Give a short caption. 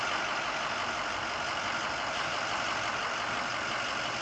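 Brushless-converted HPI Savage 5.9 XL RC monster truck running on asphalt.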